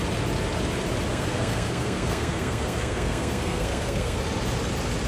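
Mini combine harvester running steadily while cutting standing wheat: engine and belt-driven threshing machinery giving a loud, even drone.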